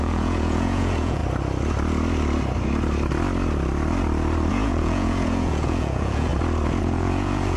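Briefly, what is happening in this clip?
Race ATV's engine running hard under the rider.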